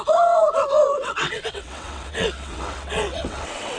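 A boy's voice in one drawn-out, wavering exclamation lasting about a second, followed by fainter short vocal sounds and scattered noises.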